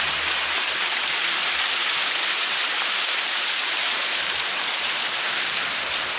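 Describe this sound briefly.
Water spilling and splashing down a landscaped boulder waterfall, a steady hiss.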